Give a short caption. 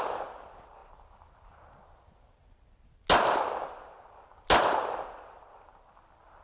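Four shots from a 9mm Glock pistol, fired as two unhurried pairs.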